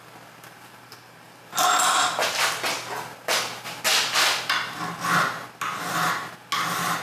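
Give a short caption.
Flat hand file rasping across a metal model-engine crankcase half held in a bench vise, rounding it off.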